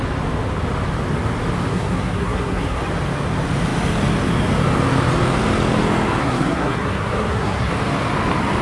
Railway level crossing, Traffic Sound, Train traveling through
Zoom H2n MS+XY